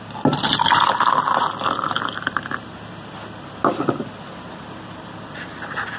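Water poured into a stainless-steel insulated tumbler, splashing for about two seconds, followed by a single sharp knock.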